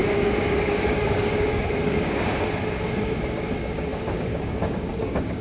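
Moscow metro train heard from inside the car: steady rumble with a whine that fades out about two seconds in, the noise slowly dropping as the train slows into a station.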